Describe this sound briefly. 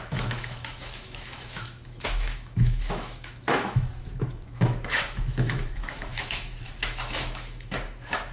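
Foil trading-card packs and their box being handled on a table: irregular crinkles, taps and clicks, with a few longer rustles, over a low steady hum.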